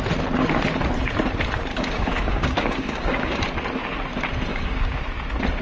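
Bicycle tyres rolling over a loose gravel dirt track: a steady crunch of stones with irregular clicks and rattles from the bike.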